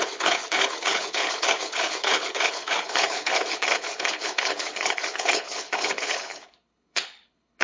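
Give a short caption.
A manual pull-cord food chopper mincing fresh ginger.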